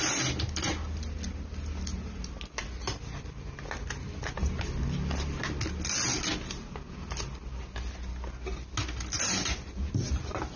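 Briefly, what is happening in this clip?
Paper and card being handled and pressed together, broken several times by short, loud, sharp rips of clear sticky tape being pulled off a dispenser and torn.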